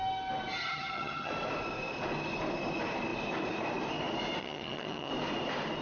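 Subway train running along the track, its steel wheels squealing in several high, steady tones over the rolling noise.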